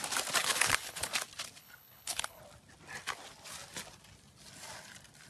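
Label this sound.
dry leaves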